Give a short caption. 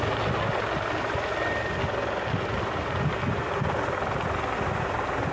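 Bell 412 twin-turbine helicopter hovering just above the ground: steady rotor and turbine noise over a low hum.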